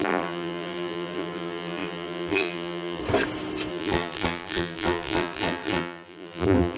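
Hammer blows on a golf cart's steel leaf-spring bracket, driving off a sleeve rusted onto its bolt. A few single blows, then a quick run of about seven blows at about three a second, and one last blow near the end.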